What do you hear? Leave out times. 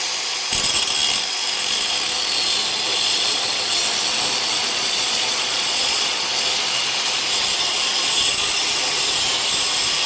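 Electric angle grinder with an abrasive cutoff wheel cutting into the steel of a U-joint held in a vise. It runs continuously as a loud, steady grinding noise with a high whine.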